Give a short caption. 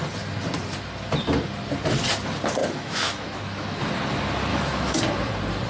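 Screwdriver working at the screws of a plastic washing-machine control panel: scattered sharp clicks and knocks of metal tool on plastic, about ten in all, at irregular intervals.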